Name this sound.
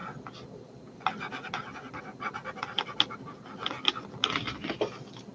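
handling noise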